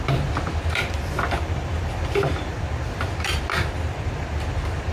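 Hard plastic toy parts clicking and knocking as the Falcon head piece of the Camp Big Falcon base is slotted onto its top: several short sharp clicks spread over a few seconds, two of them close together about three and a half seconds in, over a faint low hum.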